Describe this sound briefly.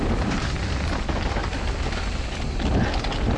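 Mountain bike riding fast down a wet dirt trail: wind rumbling on the microphone, tyres on loose ground, and the bike rattling and knocking over bumps.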